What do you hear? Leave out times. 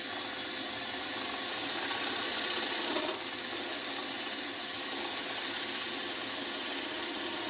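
Wood lathe running with a turning tool cutting into the spinning bowl blank: a continuous rough shaving noise over the steady hum of the lathe.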